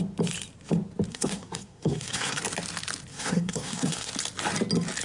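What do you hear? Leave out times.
Hands pressing, stretching and kneading slime.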